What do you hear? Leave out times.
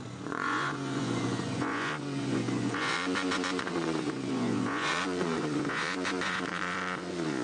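KTM 125 Duke's single-cylinder four-stroke engine revved repeatedly through a Scorpion carbon aftermarket exhaust, the pitch rising and falling with each rev.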